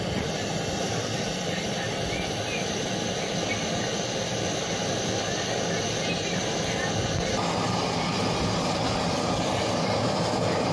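Handy Camper's Stove, a small brass Japanese petrol camping stove, burning with a steady rushing noise from its burner. The sound fills out and grows slightly louder a little past halfway.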